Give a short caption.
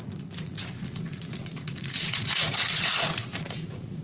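A foil trading-card pack torn open by hand.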